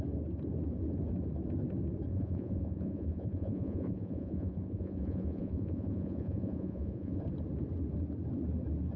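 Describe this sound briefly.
Steady, loud low rumble of a vehicle driving along a road, with engine, road and wind noise blended together.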